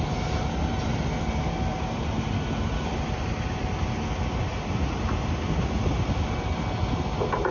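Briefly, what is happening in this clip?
Heavy-duty wrecker's diesel engine running steadily, growing slightly louder.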